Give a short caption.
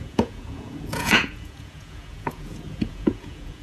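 Kitchen knife chopping peeled potatoes into quarters on a wooden cutting board.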